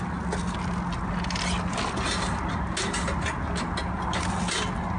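Stainless steel wire rack of a small portable fish smoker box clicking and rattling against the box as it is handled: a handful of sharp metallic clicks, the loudest near the end, over a steady low hum.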